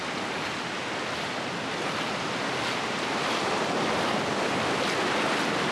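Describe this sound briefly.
Surf breaking offshore and small waves washing up over the sand at the water's edge.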